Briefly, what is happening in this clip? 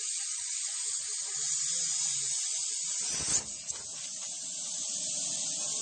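Plasma cutter torch hissing steadily as it cuts through a steam locomotive's boiler tubes at the tube plate, with light crackling under the hiss.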